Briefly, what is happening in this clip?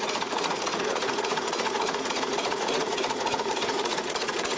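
Homemade two-stage compressed-air engine, converted from a two-stage air compressor, running with a rapid, steady clatter. The clatter comes from its heavy valve springs knocking the valves against the cams.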